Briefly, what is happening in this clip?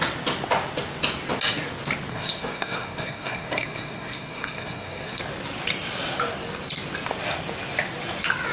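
A child chewing food close to the microphone: a run of small, irregular clicks and crunches.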